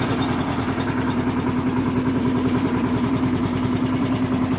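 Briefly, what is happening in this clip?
Sonalika 30x18 multicrop thresher running at a steady speed while threshing paddy, driven by a power tiller's diesel engine. A steady hum sits over the engine's fast, regular pulsing.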